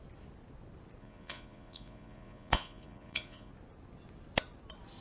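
Metal spoon clinking against a ceramic plate while scooping up egg fried rice: four sharp clinks with a brief ring, irregularly spaced.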